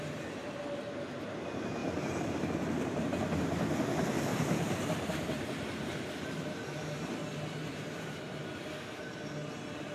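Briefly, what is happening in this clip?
Freight train of multilevel autorack cars rolling past: steady rumble and clatter of steel wheels on rail, with faint thin wheel squeal.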